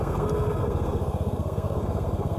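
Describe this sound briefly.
Diesel engine of a small flatbed truck hauling a tracked combine harvester, running steadily under load.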